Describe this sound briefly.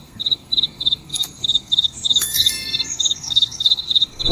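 Crickets chirping.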